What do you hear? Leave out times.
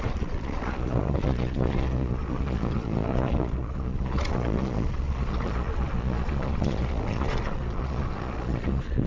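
Wind rushing over the microphone as a mountain bike descends a dirt trail at speed, with the tyres rolling on dirt and the bike knocking and rattling over bumps.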